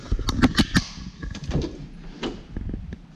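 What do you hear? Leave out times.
Clicks, rattles and knocks of a folding baby stroller being handled and unfolded.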